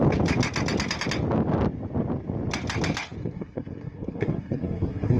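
DDIPL DD950B pile driver's hydraulic hammer striking a crash barrier post in bursts of rapid blows, about ten a second, with its engine running between bursts.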